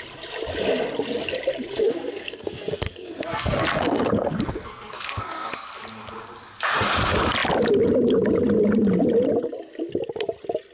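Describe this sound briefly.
Swimming-pool water heard underwater: a muffled gurgling, bubbling wash from swimmers moving around the camera, over a steady low hum. It swells into louder rushes of bubbles several times.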